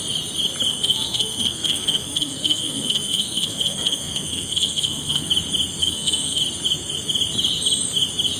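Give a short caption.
Crickets trilling steadily in a continuous high, pulsing note.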